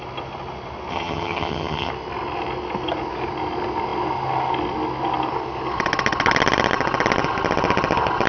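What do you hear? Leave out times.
Home-made CNC machine's stepper motor driving its carriage along furniture drawer slides.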